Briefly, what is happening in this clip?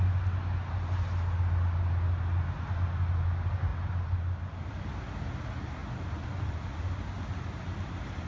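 Steady road traffic noise.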